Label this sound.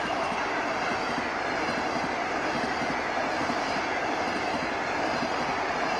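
passenger train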